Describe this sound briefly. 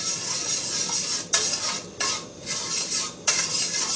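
Slotted metal spatula stirring and scraping in a stainless steel skillet as butter is swirled into a simmering wine sauce, over the steady sizzle of the sauce.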